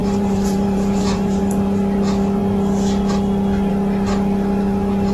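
Steady low electrical hum with a couple of higher overtones, with faint scattered ticks as multimeter probes touch solder joints on a circuit board.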